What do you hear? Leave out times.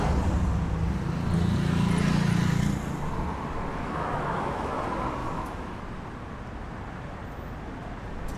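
Street traffic.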